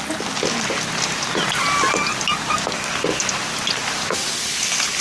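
Squid balls deep-frying in hot oil in a wok: a steady sizzling hiss with scattered crackles and pops.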